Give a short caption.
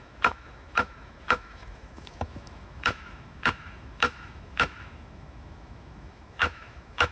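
Wooden pegs being hammered into the ground to hold a log wall.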